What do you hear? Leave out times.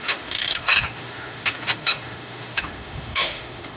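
Socket ratchet clicking in several short, irregular runs as 15 mm injector rocker-shaft bolts on a Cummins ISX engine are backed out after being broken loose.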